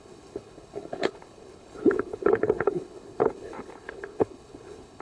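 Handling noise from an airsoft player moving through long grass: rustling, scraping and sharp knocks of the rifle and gear against the camera mount. The knocks bunch together about two to three and a half seconds in, with a few single ones before and after.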